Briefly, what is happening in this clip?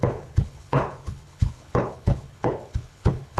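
A cleaver chopping beef on a wooden board into mince.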